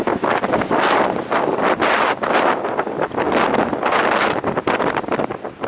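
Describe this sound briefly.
Strong wind buffeting the microphone in irregular gusts, over the rush of a rough sea.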